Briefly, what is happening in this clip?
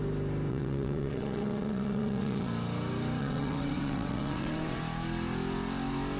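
Camaro Z/28.R race car's 7.0-litre LS7 V8 at full race pace, heard from inside the stripped cabin. The engine note climbs and drops over and over as the car accelerates, shifts through its six-speed manual and slows for corners.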